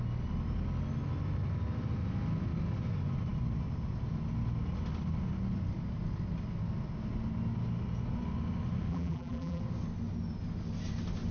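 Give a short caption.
MAN NL 263 city bus diesel engine under way.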